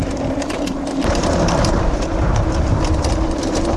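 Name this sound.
electric scooter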